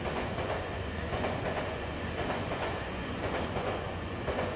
中城里, Yuli Township - Train traveling through
Next to the railway, Train traveling through
Zoom H2n MS +XY